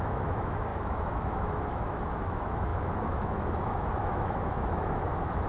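Steady low outdoor background noise with no distinct sound standing out.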